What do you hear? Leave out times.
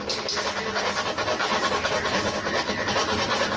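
Hot oil sizzling and crackling in a steel kadai as a pua pitha (jaggery fritter) deep-fries, held in a wire spider strainer.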